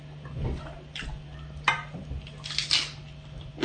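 People eating injera by hand: a few short, soft, moist smacks and clicks of tearing bread and chewing, over a steady low hum.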